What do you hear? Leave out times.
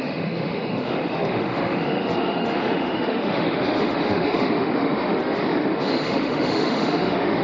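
New York City subway train on the tracks.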